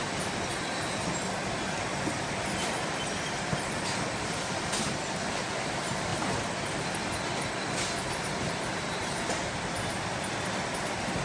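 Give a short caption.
Automatic case-packing machine running, boxing cans into cardboard cases: a steady mechanical din of motors and conveyors, with a few sharp clicks from its moving parts.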